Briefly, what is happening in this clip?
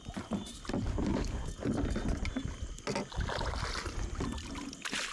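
Water sloshing and splashing, with irregular knocks and bumps, as someone moves about in the water while slingshot fishing.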